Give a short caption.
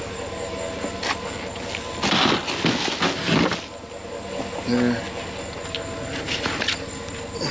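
Curbside junk being handled and loaded.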